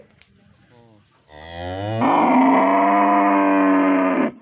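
A cow mooing: one long moo of about three seconds that starts low, jumps up in pitch and loudness partway through, then cuts off suddenly.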